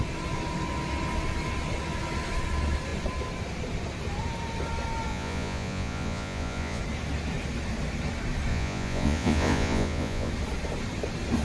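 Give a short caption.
Running noise of a moving passenger train heard from inside the coach: a steady rumble of wheels on the rails and car body.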